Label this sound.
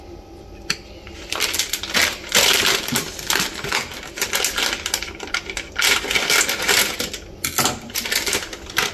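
plastic packet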